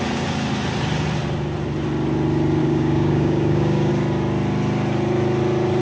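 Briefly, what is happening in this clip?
Stroked 540-cubic-inch big-block Mopar V8 of a 1965 Plymouth Fury running under load on a chassis dynamometer.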